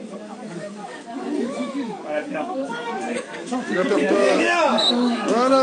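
Several voices calling out and talking over one another, growing louder about four seconds in.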